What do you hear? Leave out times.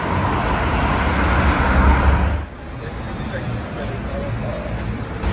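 Road traffic passing.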